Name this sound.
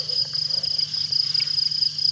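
cricket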